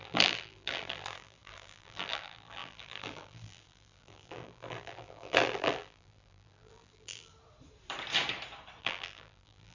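Plastic Snap Circuits parts being picked out of their box and set down on a tabletop: irregular clicks, knocks and short rattles.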